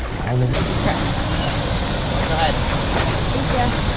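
A steady, even rushing hiss that starts suddenly about a second in, with faint voices under it; a brief voice is heard just before it begins.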